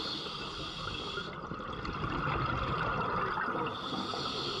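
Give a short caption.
Scuba diver's breathing heard through the camera underwater.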